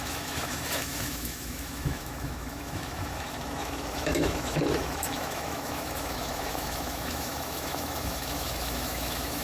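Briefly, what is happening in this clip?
Spice paste of onion, turmeric and ginger-garlic paste, thinned with a little water, sizzling and bubbling steadily in oil in a nonstick wok as it is fried down.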